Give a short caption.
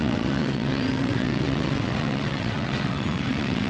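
Small motorbike engines running at low speed in a crowded street, a steady low drone over general street noise.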